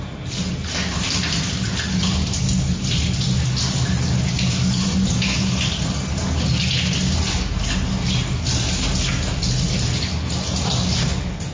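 Kitchen tap running onto a raw salmon fillet held under it in a stainless steel sink, the water splashing unevenly as the fish is turned and rinsed. The water starts about half a second in and stops near the end.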